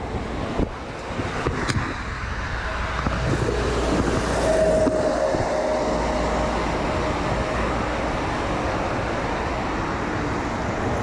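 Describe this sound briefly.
Steady road traffic noise: cars going by.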